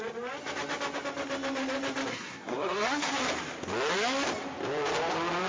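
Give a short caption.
Sports car engines revving hard in a tunnel: a steady engine note.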